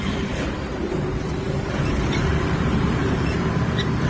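140-ton injection molding machine running with a steady mechanical hum and a held low tone, growing slightly louder about halfway through.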